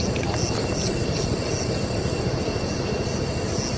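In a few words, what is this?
insects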